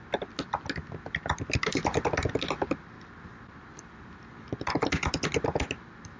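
Typing on a computer keyboard: a run of quick keystrokes lasting about three seconds, a pause, then a second, shorter run of keystrokes about four seconds in.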